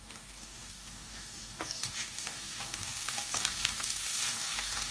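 Minced garlic sizzling in hot oil in a wok, the sizzle growing louder from about two seconds in, with the clicks and scrapes of a spatula stirring it against the pan.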